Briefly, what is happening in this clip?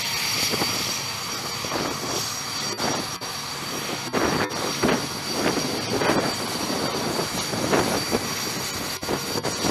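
Flight-deck jet engine noise.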